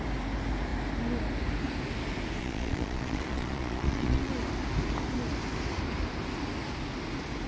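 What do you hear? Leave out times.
Wind blowing across the microphone: a steady low rumbling noise with small gusts, over a general wash of surf and distant traffic.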